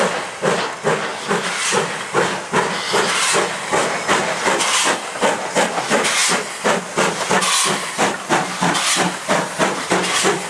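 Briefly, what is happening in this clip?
Ivatt Class 2MT steam locomotive working away from a start.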